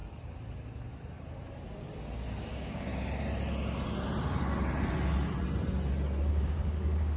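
Road traffic at a busy intersection: vehicles pass, with a steady low rumble that grows louder from about one and a half seconds in as a vehicle approaches and goes by close, loudest near the end.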